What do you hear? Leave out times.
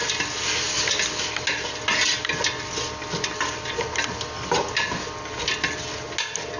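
Sliced onions frying in hot oil in an aluminium pressure cooker, stirred with a wooden spatula.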